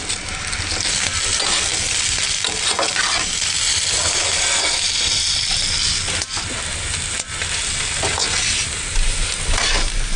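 Diced food frying and sizzling in a frying pan, stirred with a slotted spatula whose repeated knocks and scrapes against the pan click through the steady sizzle.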